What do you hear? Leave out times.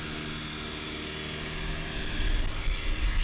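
Small electric horse clippers running with a steady motor buzz while clipping the fluff off a miniature horse's legs and shoulder.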